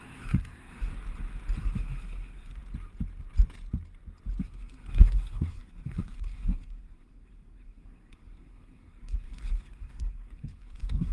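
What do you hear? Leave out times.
Specialized Big Hit downhill mountain bike descending a gravel and rock trail, heard from a helmet camera: a steady rush of tyre and air noise with frequent hard thumps and rattles as the bike hits rocks and bumps.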